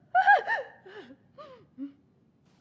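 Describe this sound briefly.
A woman's short pained cries and gasps, several in a row, as medicine powder is put on her raw wound.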